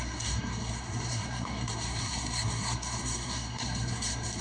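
Paper being handled and rubbed: light rustling and scratching strokes, with one sharp click a little under four seconds in, over a steady low hum.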